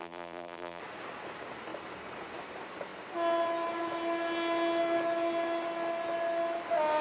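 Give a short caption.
Two trains passing on adjacent tracks, with steady rumbling and clatter of wheels over the rails.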